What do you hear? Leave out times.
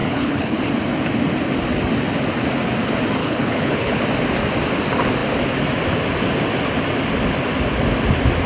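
A muddy mountain river in flood, rushing steadily over stones, with wind buffeting the microphone in a few short gusts.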